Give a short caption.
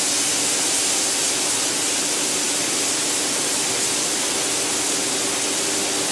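PET bottle washing line machinery running.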